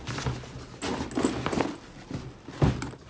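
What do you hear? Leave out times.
Fabric of a gym duffel bag rustling and crinkling as hands rummage in its pocket and lift out the padded shoulder strap, with a couple of sharper clicks along the way.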